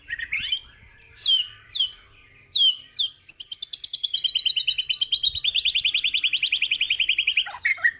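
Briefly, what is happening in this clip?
White-rumped shama (murai batu) singing loudly in a string of varied phrases. Short sharp notes alternate with long, rapid trills that sweep down in pitch, separated by brief pauses.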